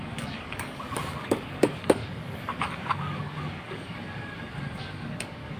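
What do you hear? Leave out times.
Scattered sharp taps and clicks, often several in quick succession with pauses between, from metal tile trim being handled and pressed into place along a tiled step edge.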